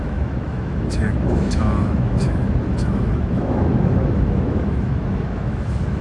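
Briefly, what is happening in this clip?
Night-time city street background: a steady low rumble of traffic.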